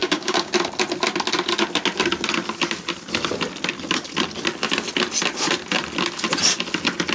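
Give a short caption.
Several lambs sucking milk from the rubber teats of a multi-teat bucket feeder: a fast, continuous patter of sucking and smacking clicks.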